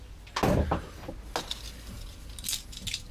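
A single loud knock about half a second in, then a few lighter clicks and clatters: a metal carburetor body and tools being handled and set down on a workbench.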